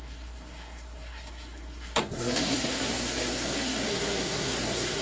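Low hum, then a click about two seconds in as a rock slab saw is switched on; its motor and blade start and run steadily, with a wet hiss from the coolant on the spinning blade.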